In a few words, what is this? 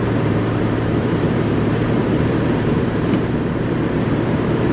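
car engine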